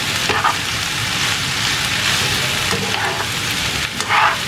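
Shredded chicken and vegetables sizzling in a frying pan as they are tossed with metal tongs, with a few short scrapes and clacks of the tongs against the pan.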